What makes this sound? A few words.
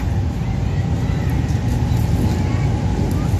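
golf club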